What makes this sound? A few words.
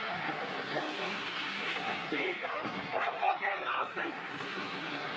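people shouting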